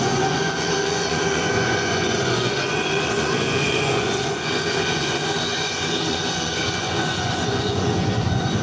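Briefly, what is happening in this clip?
Several 130cc automatic scooters racing, their engines running at high revs in an overlapping drone.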